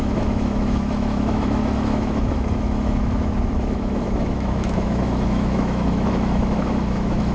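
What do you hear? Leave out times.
Suzuki V-Strom 650's V-twin engine running steadily under way on a gravel track, heard from on board over a steady rush of noise.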